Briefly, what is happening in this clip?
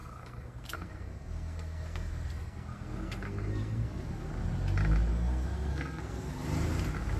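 Ventisol table fan's electric motor running without its blade, a low steady hum that grows somewhat louder. A few sharp clicks and knocks come from the plastic motor housing being handled.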